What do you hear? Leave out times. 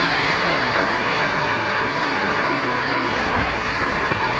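Road traffic noise.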